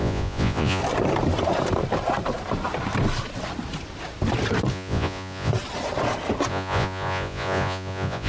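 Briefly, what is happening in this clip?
Reflective window shades being handled and pressed into a minivan's window frames.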